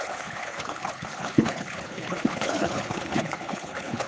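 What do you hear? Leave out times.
Water splashing and pattering continuously as many fish thrash at the surface inside a crowded seine net, with frequent short sharp splashes.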